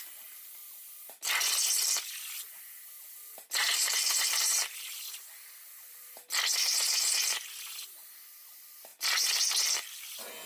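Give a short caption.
CNC plasma cutter.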